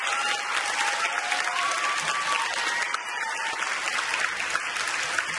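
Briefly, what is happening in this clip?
Theatre audience applauding just after the orchestra finishes.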